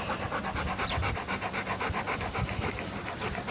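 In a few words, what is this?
dog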